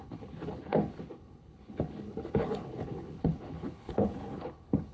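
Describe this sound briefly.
A cardboard board-game box being handled with nitrile-gloved hands: irregular knocks and taps on the box.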